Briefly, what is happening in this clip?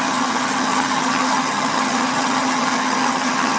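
Printing press for kite paper running with a steady mechanical hum, unchanged throughout.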